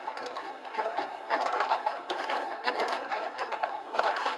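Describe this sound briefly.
Hydraulic breaker on a Komatsu PC340LC excavator hammering concrete.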